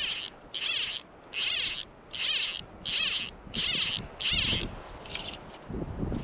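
Abel TR click-and-pawl fly reel clicking in quick ratcheting bursts as fly line is pulled off it in strips, about seven strong pulls in a row followed by a couple of softer ones near the end.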